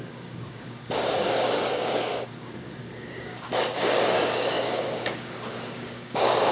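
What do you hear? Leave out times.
A person breathing close to the microphone.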